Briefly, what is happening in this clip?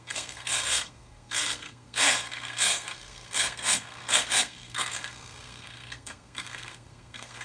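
Small RC servo whirring in short bursts, about a dozen in quick succession, as a servo tester swings the model's elevator back and forth; fainter clicks and handling follow.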